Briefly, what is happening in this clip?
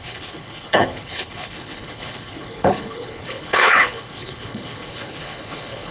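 A steady high chorus of insects chirring throughout.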